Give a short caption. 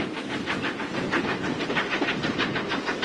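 BR Standard 4 class 2-6-0 steam locomotive No.76084, a two-cylinder engine, working a passenger train, heard from a carriage window: a steady, rapid beat of exhaust with steam hiss over the clatter of the carriage wheels on the track.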